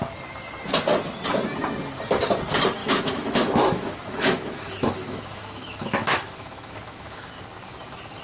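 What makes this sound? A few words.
clacks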